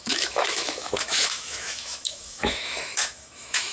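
Thin plastic water bottle crinkling and clicking in the hand as it is drunk from: a few faint, irregular crackles, with a soft knock about two and a half seconds in.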